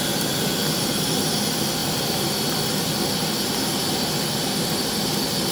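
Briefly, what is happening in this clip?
Steady, even rushing noise from the kitchen stove under a pot of sinigang.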